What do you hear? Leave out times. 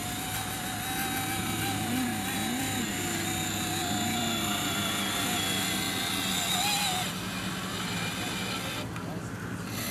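Electric motors and geartrains of radio-controlled scale crawler trucks whining as they crawl, rising and falling with the throttle.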